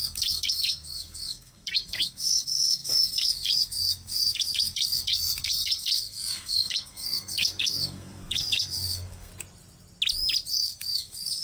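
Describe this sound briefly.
Bar-winged prinia (ciblek) calling in rapid strings of sharp, high chirps, each sweeping down in pitch. The runs are loud and broken by a few short pauses.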